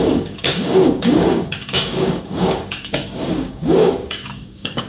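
Diamond painting roller rolled back and forth over a finished canvas of round drills, a run of rubbing, rasping strokes about two a second, pressing the drills flat before the canvas is glued.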